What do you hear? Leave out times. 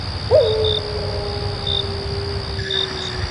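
Night-time insect chorus.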